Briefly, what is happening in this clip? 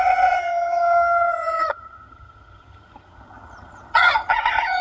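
Roosters crowing one after another.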